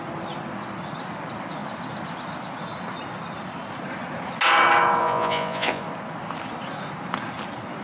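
A single sharp metallic clang with a ringing tail that dies away over about a second, from the metal ring or handle of a strap-type suspension trainer knocking against the steel frame of an outdoor exercise station; a smaller click follows about a second later.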